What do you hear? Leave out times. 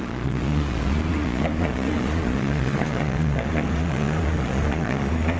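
Wind buffeting the microphone in a snowstorm, making a steady deep rumble.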